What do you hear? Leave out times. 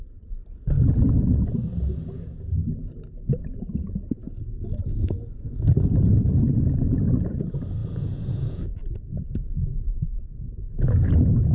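Scuba regulator breathing heard underwater.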